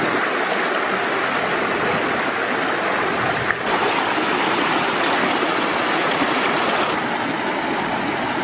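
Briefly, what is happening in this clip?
Mountain stream rushing over rocks in small cascades: a steady hiss of running water.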